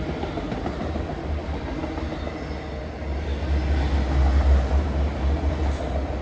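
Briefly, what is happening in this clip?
Empty autorack freight cars rolling past.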